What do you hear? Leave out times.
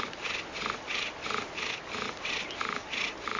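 Bow-drill fire starting.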